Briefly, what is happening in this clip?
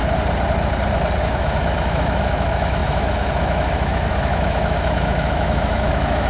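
Tractor's diesel engine running at a steady speed, driving a threshing machine as harvested crop is fed into it; an even, unbroken engine-and-thresher drone.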